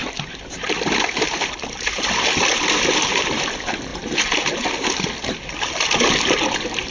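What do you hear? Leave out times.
Water splashing and sloshing in plastic tubs as Jack Russell terrier puppies paddle and thrash about in them, in uneven surges.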